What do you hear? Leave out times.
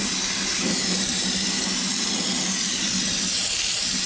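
Compressed-air Schutz gun spraying underbody sealant, a loud steady hiss that stops briefly when the trigger is let go.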